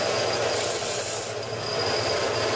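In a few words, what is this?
belt sander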